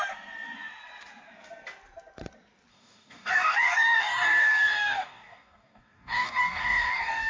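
Roosters crowing again and again: two full crows of under two seconds each, about three and a half and six seconds in, with one crow tailing off at the start and another beginning near the end. A single sharp click falls between them.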